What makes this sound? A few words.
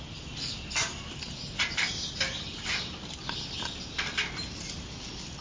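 charcoal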